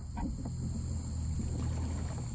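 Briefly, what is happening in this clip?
Kayak paddling: irregular small splashes, drips and light knocks of the paddle on water and hull, under a steady high-pitched buzz.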